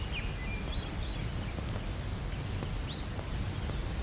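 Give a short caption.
Outdoor ambience of small birds chirping and trilling over a steady low rumble.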